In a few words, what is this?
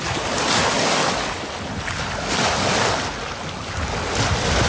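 waves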